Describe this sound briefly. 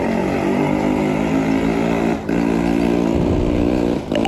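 Small motorcycle and scooter engines, with passing cars, labouring over a broken gravel road, revving up and down with some clatter.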